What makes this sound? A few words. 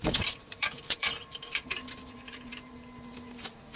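metal clinks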